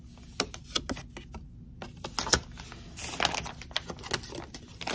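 Tarot cards being handled: an irregular string of light clicks and snaps as cards are pulled from the deck, flipped and laid down, with short rustles of cards sliding against one another.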